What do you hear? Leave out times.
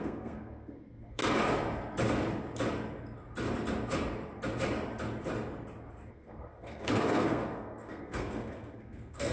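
Welded wire fencing rattling and clanking as it is handled and bent by hand.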